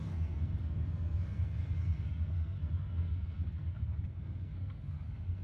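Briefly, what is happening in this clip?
Car driving in city traffic, a steady low rumble of engine and tyres. It is quieter while the car is held in traffic.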